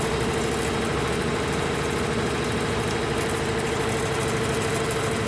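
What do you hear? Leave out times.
Isuzu Cubic KC-LV380L city bus's V8 engine running under way, heard from inside the bus.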